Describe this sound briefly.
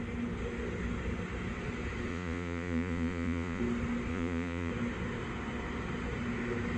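LORAM rail grinder's diesel engines running as the machine approaches slowly: a steady low hum over a broad rushing noise.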